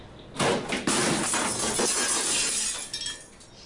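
Glass smashing and shattering in a loud crash that starts about half a second in and goes on for about three seconds.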